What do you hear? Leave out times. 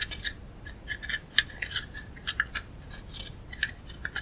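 A thin plastic tool scraping pressed eyeshadow powder out of a small plastic case, with light scratches and clicks against the case.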